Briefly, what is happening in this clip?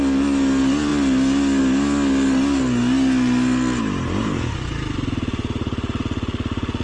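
Husqvarna FE 350 single-cylinder four-stroke dirt bike engine pulling up a steep dirt climb, its pitch wavering with the throttle.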